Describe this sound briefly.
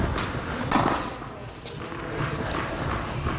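Tennis balls struck by racquets during a volley rally in an indoor tennis hall: sharp pops.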